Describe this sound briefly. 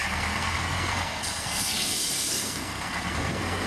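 Heavy diesel truck engine running steadily.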